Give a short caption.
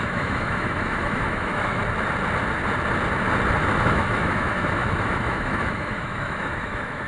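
Honda CBR250 motorcycle riding at road speed, its engine under a steady rush of wind on the microphone.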